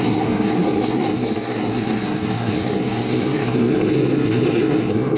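Radio-controlled drift car running, with a steady motor whine over a dense rumbling noise; the whine fades about two-thirds of the way through.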